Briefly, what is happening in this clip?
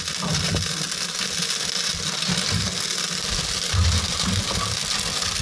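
Wood fire catching in a tent wood stove, crackling and hissing more and more as it gets going.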